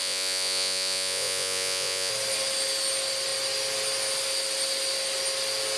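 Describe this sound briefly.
Festool RG 130 E renovation grinder with a diamond cup wheel, with its dust extractor drawing through the hose, running steadily with a high whine as it grinds down levelling compound on a cement screed floor.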